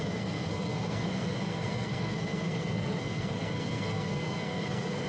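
Steady machine noise on an aircraft flight line: a continuous rushing hiss with several high, steady whining tones over a low rumble, like powered ground equipment or a turbine running.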